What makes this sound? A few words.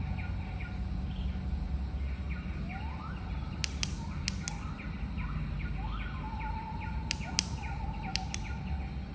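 flashlight switch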